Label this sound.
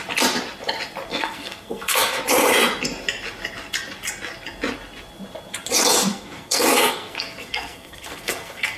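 eating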